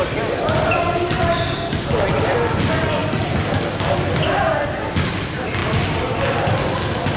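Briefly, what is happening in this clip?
Indistinct voices of players and onlookers talking and calling out on an indoor basketball court, with a basketball bouncing on the hardwood floor now and then.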